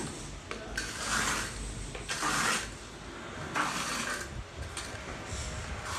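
Steel trowel scraping mortar along the base of a rough cement wall, in short repeated strokes about once a second.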